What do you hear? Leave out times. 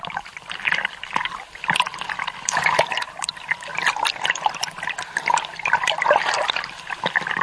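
Water sloshing and splashing against a handheld action camera at the surface while swimming, with scattered sharp clicks and gurgles.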